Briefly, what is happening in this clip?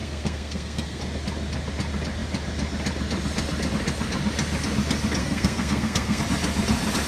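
Steam train passing close by.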